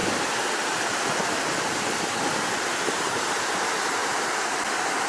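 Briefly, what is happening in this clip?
Heavy storm surf breaking on a sand beach: a steady, loud roar of waves.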